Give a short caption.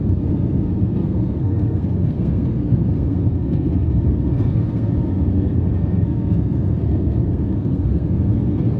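Jet airliner heard from inside the cabin on its takeoff roll: a steady deep engine roar and runway rumble.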